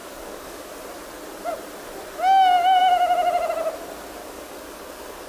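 Tawny owl hooting: a short note, then a long wavering hoot that sinks slightly in pitch over about a second and a half.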